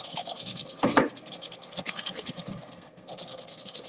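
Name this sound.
servo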